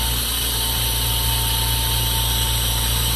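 Lampworking torch flame burning steadily: an even hiss over a low hum, with a faint steady whine that fades out near the end.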